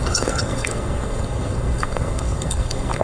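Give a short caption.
A person chewing and crunching on a snack.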